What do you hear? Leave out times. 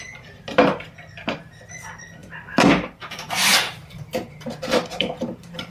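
Wooden router-jig arms being handled and laid on a workbench: irregular wooden knocks and clatters, with short sliding rubs as the strips are arranged and fitted together.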